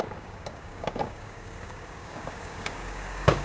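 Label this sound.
knocks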